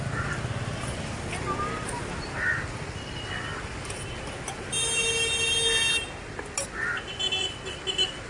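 Street traffic noise with a vehicle horn honking once, about four and a half seconds in, for just over a second. A single sharp click comes shortly after.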